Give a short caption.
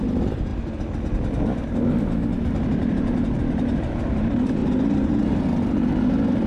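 Beta enduro motorcycle engine running, its revs rising and falling now and then with the throttle.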